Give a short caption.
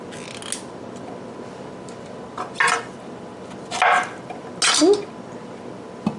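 Chef's knife cutting cauliflower florets free on a wooden cutting board: irregular sharp knocks and clicks of the blade meeting the board and the stems snapping.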